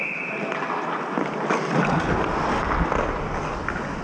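Ice-rink sound heard from a goalie's helmet camera: skate blades scraping and hissing on the ice with scattered stick clicks. The tail of a referee's whistle ends right at the start.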